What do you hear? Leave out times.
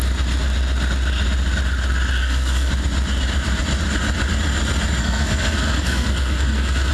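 Norfolk Southern freight train's diesel locomotives (a GE Dash 9-40CW leading, an EMD SD60I and a GE Dash 9-40C) running across a steel girder bridge: a loud, steady low engine rumble with the noise of the train moving over the bridge.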